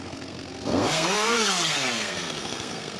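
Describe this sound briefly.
Husqvarna 560XP two-stroke chainsaw cutting into a tree trunk: it runs at high speed in the cut.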